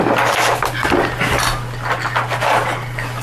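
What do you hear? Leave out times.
Ice cubes clattering and clinking in a plastic ice bin as a hand rummages through them, with a few sharp clicks scattered through.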